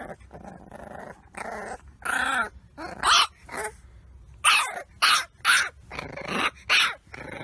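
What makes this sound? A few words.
dog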